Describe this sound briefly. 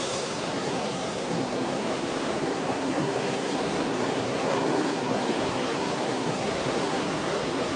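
Heavy ocean surf crashing and washing over lava rocks: a continuous rushing noise that swells and eases with each incoming wave.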